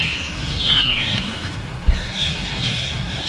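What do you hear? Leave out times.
High-pitched animal calls: many short notes, each sliding quickly down in pitch, repeated irregularly and sometimes overlapping, over a steady low background hum.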